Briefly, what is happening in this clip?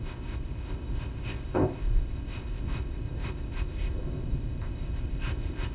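Pencil drawing on paper, faint: repeated short strokes scratching.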